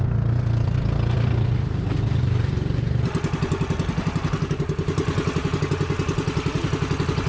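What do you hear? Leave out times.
Small engine of a motorized outrigger boat running steadily with a fast, even putter.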